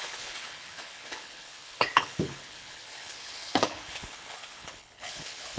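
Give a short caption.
Food sizzling in a hot nonstick frying pan.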